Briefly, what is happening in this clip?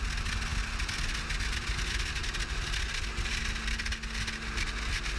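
Automatic gantry car wash working over a car.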